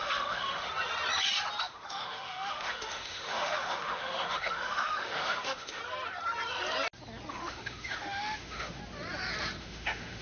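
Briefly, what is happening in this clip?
A flock of chickens clucking and calling, with roosters crowing among them.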